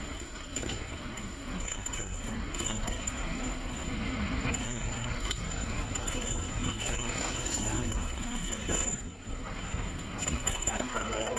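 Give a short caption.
Cannondale Scalpel full-suspension mountain bike riding over a rough dirt trail: tyres rolling over rocks and roots and the bike rattling, with a steady low rumble of wind on the microphone.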